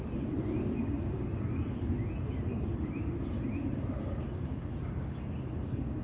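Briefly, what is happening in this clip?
Outdoor ambience: a steady low rumble.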